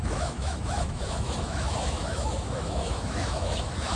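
A brush scrubbing a trampoline mat in quick, repeated back-and-forth strokes.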